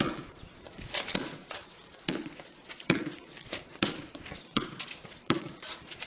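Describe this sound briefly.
Basketball bouncing on a concrete driveway, a long run of irregular dribbles and thuds.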